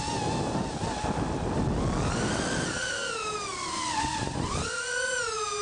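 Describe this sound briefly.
FPV quadcopter's brushless motors and propellers whining.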